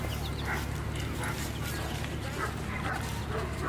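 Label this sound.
dog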